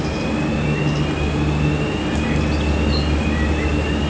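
Gondola lift haul rope running over a tower's sheave rollers: a steady low mechanical hum, with a few slow rising whines over it.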